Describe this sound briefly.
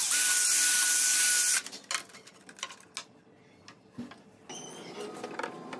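Makita cordless drill boring into a clamped hardwood block, running in three long bursts with pauses between. The motor whine wavers in pitch in the first run and holds steady in the last.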